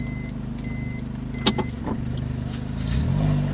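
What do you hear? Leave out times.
Car engine running at low speed while reversing into a parking space.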